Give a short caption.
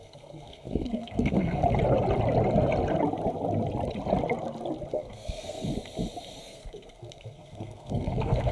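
Scuba diver breathing through a regulator underwater: a short hiss on each inhale.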